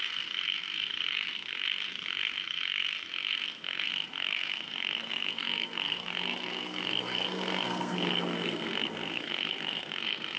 Chorus of three species of frogs, Microhyla fissipes, Polypedates braueri and Lithobates catesbeiana, recorded in a countryside road near a Lichi fruit plantation, at the elevation of 100m.